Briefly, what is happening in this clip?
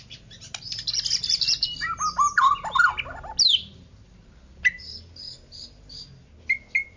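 White-rumped shama singing.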